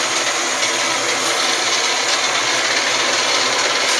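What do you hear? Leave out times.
Lodge & Shipley 14-inch geared-head engine lathe running, with a steady mechanical whine of gears and spindle.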